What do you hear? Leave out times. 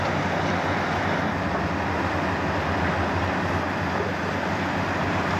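Steady mechanical drone of heavy diesel machinery, with a low engine hum and no distinct impacts, from a Komatsu PC350 crawler excavator digging in broken rock.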